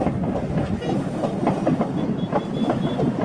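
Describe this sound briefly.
Passenger train coaches rolling steadily past close by, their wheels clattering continuously over the track.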